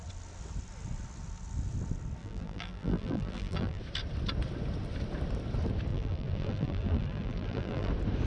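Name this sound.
wind noise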